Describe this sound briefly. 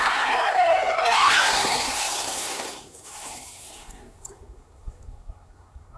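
Traxxas Slash 4x4 VXL electric RC truck driving hard close by.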